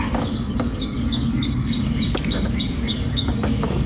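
A songbird singing: a string of short high chirps, the first few sliding down in pitch, then a quick run of evenly repeated notes about four a second. Under it runs a steady low background rumble, with a couple of light knocks.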